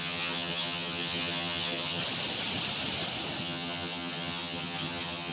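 Flash-flood torrent of muddy water rushing and churning down a stony streambed: a steady, loud rush of water.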